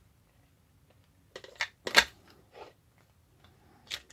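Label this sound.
ink pad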